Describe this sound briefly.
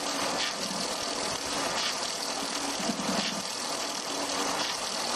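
Log-turning wood lathe running, its motor spinning a log against the cutter: a steady mechanical whir with a continuous hiss of wood being shaved.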